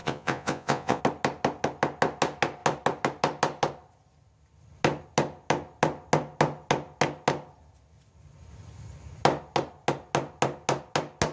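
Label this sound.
mallet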